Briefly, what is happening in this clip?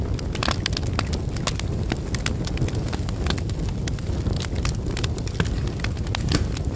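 Fireplace fire crackling: irregular sharp pops and snaps over a steady low rumble.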